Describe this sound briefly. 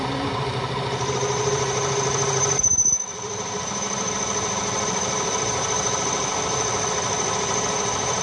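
Metal lathe running with its carbide tool cutting the inner face of a small spinning brake drum: a steady machine whine with several held tones.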